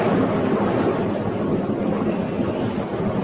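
Steady rushing noise from an open microphone on a video call, cutting in suddenly and easing off slightly over the seconds.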